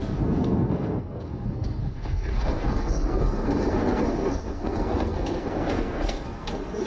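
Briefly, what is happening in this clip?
Wind buffeting the action camera's microphone over the hiss and chatter of a ski or snowboard running on groomed snow at speed.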